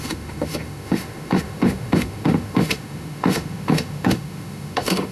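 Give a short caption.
Metal palette knife tapping and dabbing on a paint-covered stretched canvas.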